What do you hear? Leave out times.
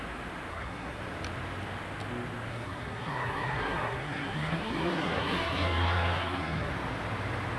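Car traffic on a town street: engines and tyres of cars driving past.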